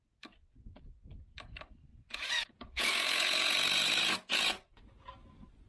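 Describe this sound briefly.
Cordless impact driver driving screws into wooden braces.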